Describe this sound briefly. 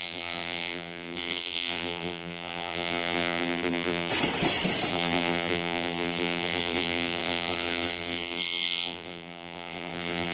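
A long freight train of container wagons loaded with 5-ton containers rolling past at speed. The wheels rumble and clatter on the rails, with spells of high-pitched wheel screech.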